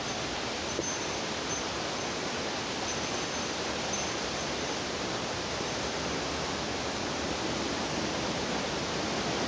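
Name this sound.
stream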